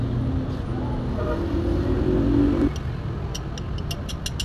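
A steady low drone stops suddenly about three seconds in. Then a socket ratchet starts clicking as it is worked on the 4G15 cylinder head, the clicks getting quicker near the end.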